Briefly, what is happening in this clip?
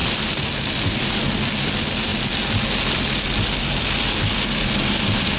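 Heavy rain pelting a moving car, heard from inside the cabin, steady throughout over a low hum of road and engine.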